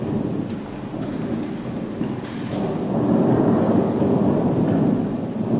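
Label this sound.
film soundtrack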